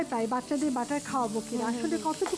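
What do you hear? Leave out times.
Chicken frying in butter in a pan on the stove, a steady sizzle, with several people talking over it.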